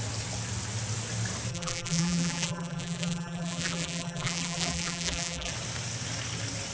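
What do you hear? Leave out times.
Steady rush of running water with a low hum underneath, unbroken throughout.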